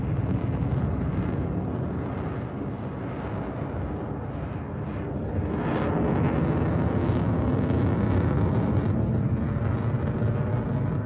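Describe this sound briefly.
The single F135 jet engine of a USAF F-35A fighter, loud and continuous, swelling and fading as the jet flies its passes.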